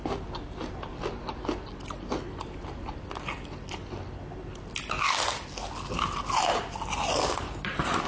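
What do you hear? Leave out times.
Close-miked eating of Indomie goreng noodles with tekwan fish balls: noodles slurped off a spoon and chewed, with wet mouth sounds in several separate bursts and small clicks in between.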